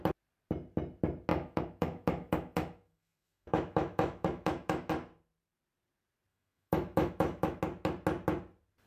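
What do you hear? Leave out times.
A small hammer tapping an old steel nail on a small anvil, straightening it for reuse.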